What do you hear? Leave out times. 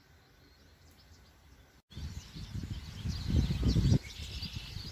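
Outdoor birdsong: many small birds chirping and calling.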